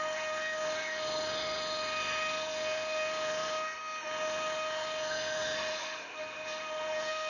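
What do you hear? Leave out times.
Makita trim router on a CNC machine cutting a circular hole through plywood.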